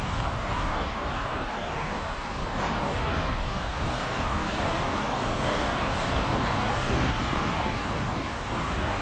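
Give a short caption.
Steady road traffic noise, a continuous rumble of passing cars.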